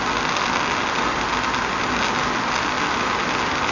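Bunsen burner flame running with a steady, even hiss.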